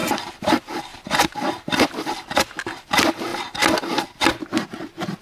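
Drawknife pulled in quick strokes across a rough-sawn log plank, shaving wood to take out deep grooves in the surface: a run of short cutting scrapes, about two a second.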